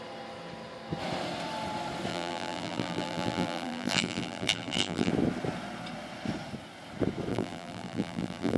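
Fendt 826 Vario tractor's six-cylinder diesel engine running steadily under load while pulling a Lemken EuroDiamant reversible plough. It grows louder about half a second in, and a few sharp clanks come about three and a half to four and a half seconds in.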